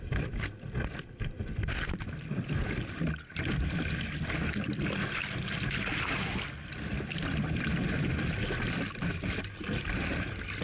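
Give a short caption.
Wind buffeting a board-mounted action camera while water sprays and splashes against it as a kiteboard skims across the water. The rush is uneven, with many sudden peaks.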